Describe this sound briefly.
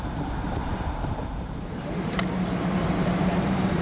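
Class C motorhome driving on the road: a steady low rumble of road and engine noise.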